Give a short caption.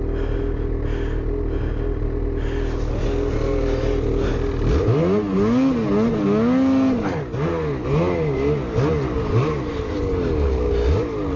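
Ski-Doo snowmobile engine running at a steady speed.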